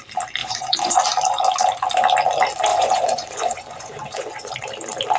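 Hot milk tea (chai) poured in a thin stream into a ceramic mug: a steady splashing trickle, strongest in the middle and easing off toward the end.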